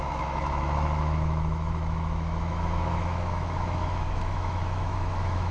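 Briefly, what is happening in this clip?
John Deere 6510 tractor's diesel engine running steadily, heard from inside the cab.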